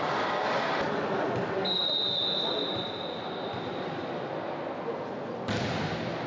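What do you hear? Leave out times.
Volleyball rally in a sports hall.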